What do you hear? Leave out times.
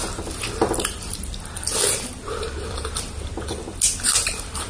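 Close-up eating sounds of a person eating rice by hand off a banana leaf: steady chewing and lip smacks with the soft squish of fingers working the rice, and scattered sharp clicks.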